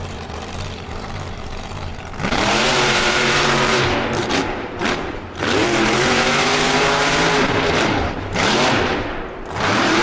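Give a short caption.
Monster truck engine revving hard in repeated surges, its pitch climbing and dropping again and again over a loud rumble.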